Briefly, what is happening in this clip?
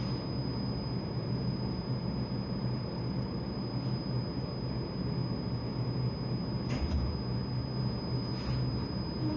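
Drum coffee roaster running while it preheats: a steady hum of its drum and fans.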